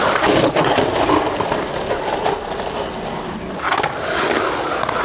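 Skateboard wheels rolling on concrete bowl surfaces, with several sharp clacks as the board's trucks and tail strike the coping at the lip.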